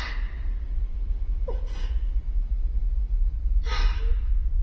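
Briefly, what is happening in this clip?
A low rumbling horror-score drone builds steadily under a woman's short, nervous breaths and gasps.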